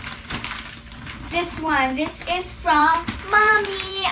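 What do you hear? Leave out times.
A girl's voice making short wordless sounds.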